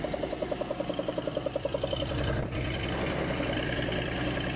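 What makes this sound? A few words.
excavator engine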